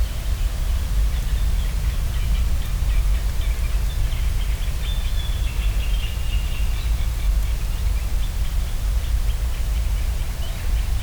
Berlin, Buch, Mittelbruch / Torfstich - wetland, nature reserve
01:00 Berlin, Buch, Mittelbruch / Torfstich 1